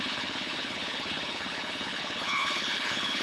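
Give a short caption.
Sawmill band saw running and cutting through a wooden slab: a steady mechanical drone with a thin whine that comes and goes.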